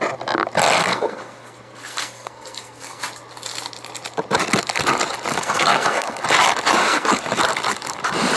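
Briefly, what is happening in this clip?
Clear plastic wrapping crinkling and rustling as it is handled, in uneven bursts through most of the stretch.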